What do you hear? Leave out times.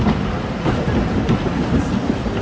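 Railway passenger coaches' wheels clacking over rail joints with a steady rumble as the train passes and draws away, slowly fading.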